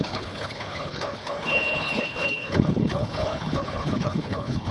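Electric RC racing boats running out on the water, a faint wavering motor whine, with wind gusting on the microphone. A steady high beep sounds for about a second, one and a half seconds in.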